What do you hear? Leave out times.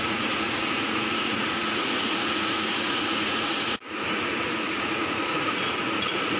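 Steady machine noise in a metal workshop: a constant whooshing hum with a few fixed tones.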